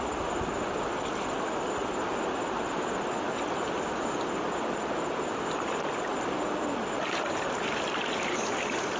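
Shallow stream water trickling and lapping as hands work in the water inside a bamboo fish trap, with a short burst of splashing about six and a half seconds in as the trap is lifted.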